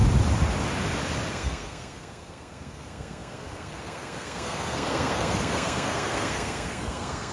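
Surf washing in, a steady rush that swells and fades, with wind buffeting the microphone in low bumps during the first second.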